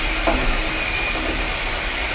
audresseles, rose des vents, wasserkocher
wasserkocher auf gasherd
fieldrecordings international: social ambiences/ listen to the people - in & outdoor nearfield recordings